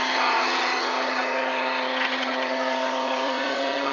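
Fire-sport portable fire pump's petrol engine running at steady high revs, pumping water into the attack hoses. Its note drifts slightly upward.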